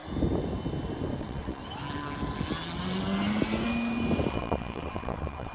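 Radio-controlled Flex Innovations Extra 300 aerobatic plane flying, its motor and propeller whining, the pitch rising about three to four seconds in. Heavy wind rumbles on the microphone.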